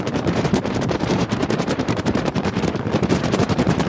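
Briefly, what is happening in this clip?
Regional train of n-Wagen coaches hauled by a Class 185 electric locomotive running at speed: a steady rush of wind and running noise with a dense, rapid crackling rattle.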